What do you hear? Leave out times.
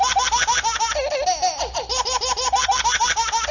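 A baby laughing in quick, repeated giggles.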